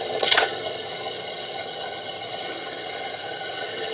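A brief sharp noise about half a second in, then quiet room tone with the steady hiss and faint whine of a home camcorder.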